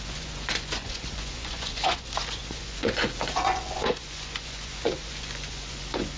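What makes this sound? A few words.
clicks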